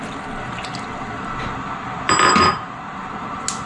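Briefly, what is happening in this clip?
Boiling water poured from a ceramic bowl into a frying pan of pan-fried fish and sauce, a steady liquid pour.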